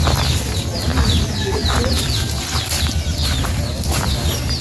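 Chickens and small birds calling around the yard in many short, falling chirps, over a steady low rumble.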